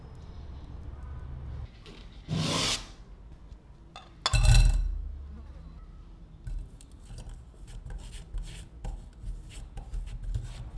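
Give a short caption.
Metal spoon pressing and scraping cooked potato through a stainless-steel mesh sieve, a long run of short, quick scraping strokes.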